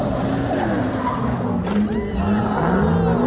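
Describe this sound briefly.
Cars doing burnouts and donuts: engines revving up and down over and over, with tyres squealing and skidding on the asphalt.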